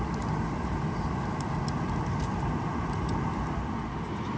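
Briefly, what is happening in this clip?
Boeing 737-800 cabin noise during the landing roll-out.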